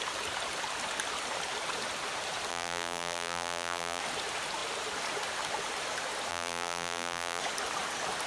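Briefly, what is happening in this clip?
Shallow forest stream running over pebbles and rocks: a steady babbling rush of water with small splashes and trickles.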